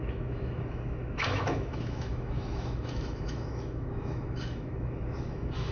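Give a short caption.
Light metallic clicks and knocks of a metal pressure washer pump being turned and seated onto the motor shaft.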